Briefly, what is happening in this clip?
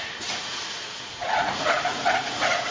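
Automatic wire-mesh welding machine running: a steady hiss with repeated clatter from the welding cycles.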